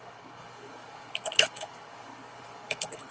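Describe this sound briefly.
Computer keyboard typing in short bursts of keystrokes.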